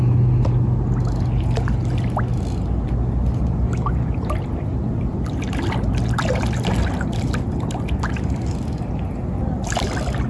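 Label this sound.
water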